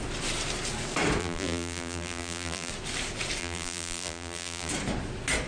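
Clatter from a wheeled metal cart being rolled and a cardboard trifold display board being set up on it, with two sharp knocks a little over half a second in and another later, then quick footsteps on a wooden floor near the end.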